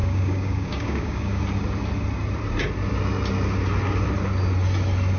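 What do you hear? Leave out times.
Diesel engines of a Komatsu PC200 excavator and a dump truck running at a construction site.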